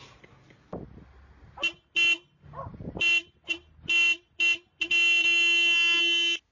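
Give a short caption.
Dogs playing indoors, with scattered knocks and short dog noises.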